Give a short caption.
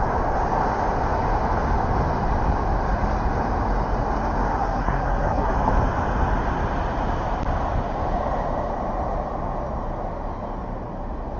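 A car driving on city streets.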